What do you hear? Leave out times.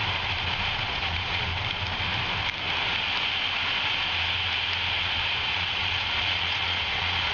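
2014 Ford Focus ST's turbocharged 2.0-litre four-cylinder engine running steadily under load at track speed, heard from inside the cabin, its note dipping briefly a few times. A steady hiss of rain and tyre spray off the wet track runs under it.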